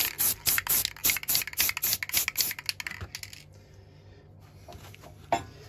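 Aerosol can of black spray primer in use: a quick run of sharp, clicking hissy pulses, several a second, that stops about three and a half seconds in, followed by a single sharp click near the end.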